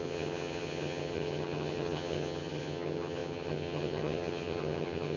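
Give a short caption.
Motorcycle engine running steadily while riding along a flooded street.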